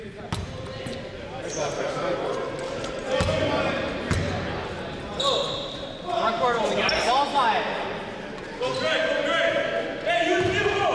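A basketball bouncing a few times on a hardwood gym floor, with players shouting and calling out to each other in an echoing gymnasium.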